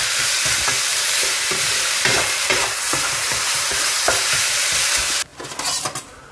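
Bami noodles and vegetables sizzling in an electric wok while being stirred with a wooden spatula, with a few sharp knocks of the spatula against the pan. The sizzle cuts off suddenly about five seconds in, leaving only a couple of light knocks.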